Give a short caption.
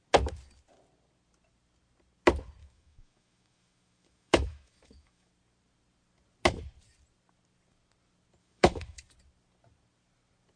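An axe chopping into a tree trunk.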